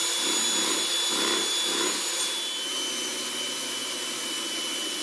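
Electric mixer running at speed, whisking eggs and caster sugar for a sponge, a steady loud motor noise with a high whine. Near the end the whine starts to fall as the motor is switched off and spins down.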